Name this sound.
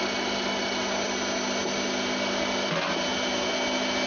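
meat grinder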